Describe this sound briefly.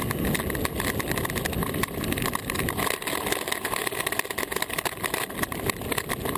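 An iceboat's runners rumbling steadily over hard, smooth lake ice at speed, mixed with wind rushing past the hull-mounted camera. The noise is loud and continuous, deepest and strongest in the low range.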